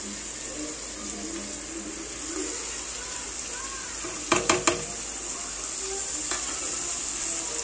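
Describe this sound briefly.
Chopped vegetables and spices frying in mustard oil in an aluminium kadhai, with a steady sizzle.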